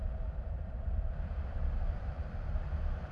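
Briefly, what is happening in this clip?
Wind buffeting the microphone of a camera mounted on a hang glider in flight.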